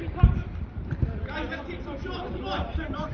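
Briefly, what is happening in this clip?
A five-a-side football being kicked on an artificial pitch: a string of short, sharp ball thuds at irregular intervals, with players calling and shouting to each other between them.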